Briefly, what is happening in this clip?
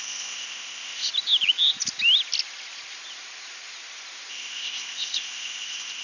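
Common whitethroat singing.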